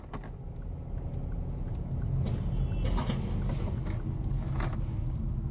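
Steady low road and engine rumble heard from inside a moving car, growing louder, with a few sharp knocks, the clearest about three and four and a half seconds in.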